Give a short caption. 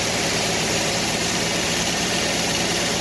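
Engine-powered circular sawmill cutting pine.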